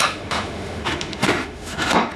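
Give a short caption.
A metal spoon clinking quickly against a glass measuring jug as a liquid mixture is stirred.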